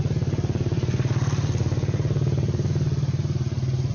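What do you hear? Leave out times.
A motor vehicle engine, likely a motorcycle, running with a low steady hum.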